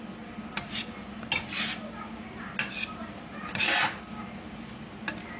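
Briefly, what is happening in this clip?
Spatula stirring and scraping scrambled eggs around a stainless steel frying pan, with irregular scrapes and clinks of the spatula against the pan, over a steady low hum.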